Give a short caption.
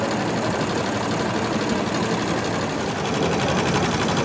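Melco multi-needle embroidery machine running, its needles stitching rapidly and evenly through a felt boot.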